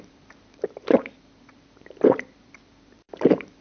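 A person drinking water in gulps: four swallows in a steady rhythm, about one a second, with small wet mouth clicks between them.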